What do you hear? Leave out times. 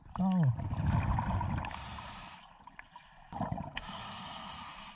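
Scuba breathing underwater: four short hissing breaths drawn through the regulator, with low rumbling exhaled bubbles between them. A muffled voice sounds a few times through the mouthpiece.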